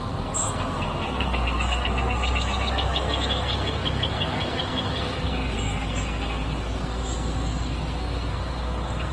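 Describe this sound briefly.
Backyard songbirds singing outdoors.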